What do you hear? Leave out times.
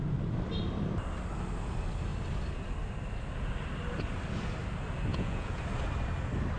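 Steady wind and road noise on the microphone of a camera carried on a moving bicycle, with road traffic around.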